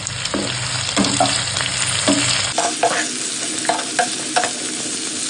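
Chopped capsicum, tomato and onion sizzling in hot oil in a kadai while a spatula stirs them, scraping and knocking against the pan a dozen or so times.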